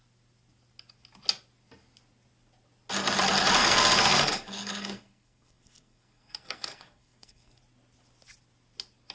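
Pfaff Creative 1469 computerized sewing machine stitching through fabric: one run of about a second and a half, then a short, quieter second burst. A few sharp clicks come before and after the stitching.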